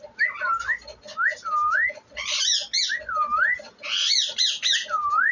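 Indian ringneck parakeet screeching harshly twice, amid a run of short whistles that dip and rise again, repeated about every half second to second.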